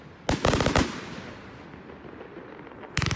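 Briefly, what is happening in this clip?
Fireworks bursting.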